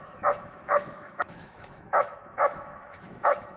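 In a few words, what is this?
dog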